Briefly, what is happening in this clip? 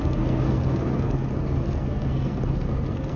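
Steady engine and tyre noise of a car being driven, heard from inside its cabin.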